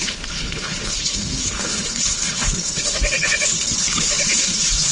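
A goat bleating once about three seconds in, a short quavering call, with a few faint knocks around it.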